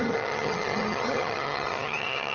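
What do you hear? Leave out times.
Diesel engines of two full-size hydraulic excavators, a CAT and a Hitachi Zaxis 360H, running steadily under load while digging and swinging dirt into a dump truck.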